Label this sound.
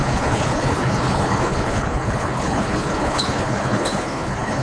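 bus engine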